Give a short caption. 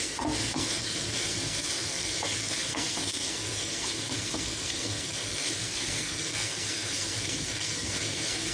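Ground pork sizzling in a frying pan while a wooden spoon presses and stirs it to break up the mince.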